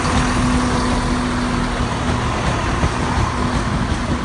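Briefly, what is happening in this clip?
ScotRail Class 170 Turbostar diesel multiple unit pulling away and passing close by, its underfloor diesel engines running under power with a steady drone.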